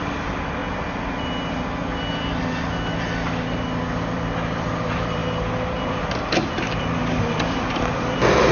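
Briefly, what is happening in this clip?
Heavy diesel construction machinery running at a distance.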